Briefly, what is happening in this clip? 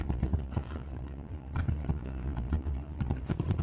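A fireworks display.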